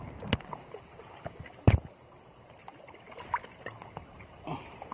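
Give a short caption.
Water lapping and sloshing close to the microphone.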